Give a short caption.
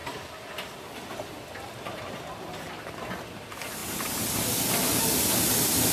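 Narrow-gauge steam train moving off.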